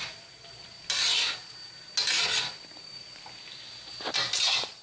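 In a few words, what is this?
wok spatula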